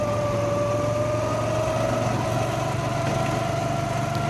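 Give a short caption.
Go-kart engine running steadily under way, its pitch rising and falling a little as the kart goes through the track's turns.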